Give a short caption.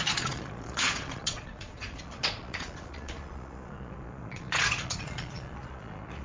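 Dry cow horns clattering and crunching against one another in a handful of short bursts, over a low steady hum.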